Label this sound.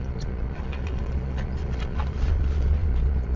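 car interior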